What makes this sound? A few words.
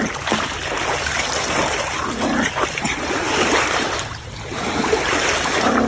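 dog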